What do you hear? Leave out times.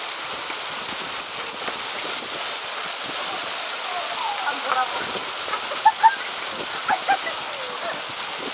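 Hailstorm: hail pelting down with rain, a steady hiss thick with sharp ticks of hailstones striking.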